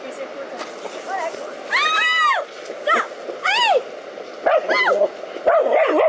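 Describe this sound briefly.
Dogs barking and yelping at a snake they are confronting.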